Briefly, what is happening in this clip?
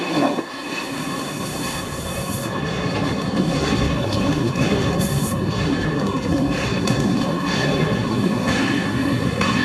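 Steam locomotive Everett Railroad #11, a 2-6-0, running, heard from inside its cab: a steady rumble of running gear and track.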